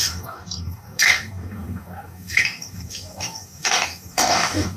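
Mustard seeds spluttering in hot gingelly oil in a steel kadai: irregular sharp pops, the loudest a little over a second in. The popping is the tempering stage and the sign that the oil is hot enough.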